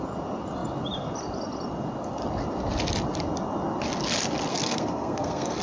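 Steady low outdoor rumble, with short crunching and scraping clicks that begin about halfway through and come irregularly.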